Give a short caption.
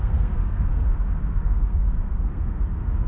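Inside the cabin of a 1966 Ford Galaxie 500 convertible on the move.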